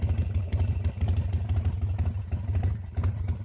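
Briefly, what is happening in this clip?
Harley-Davidson Sportster 1200 Seventy-Two V-twin with Screamin' Eagle exhaust and air filter, idling with a steady beat through its chrome pipes.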